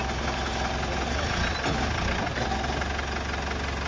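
Off-road competition 4x4's engine idling steadily while the truck sits stalled against a tree trunk on a steep slope.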